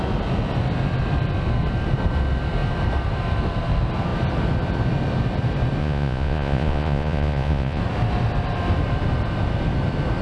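Kawasaki Z900's inline-four engine running steadily at cruising speed, with wind rushing over the microphone.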